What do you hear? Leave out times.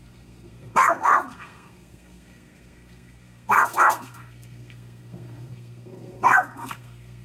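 A chihuahua barking at a washing machine.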